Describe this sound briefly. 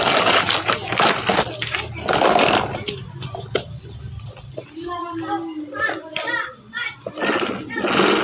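A small child's voice babbling and calling out, with no clear words.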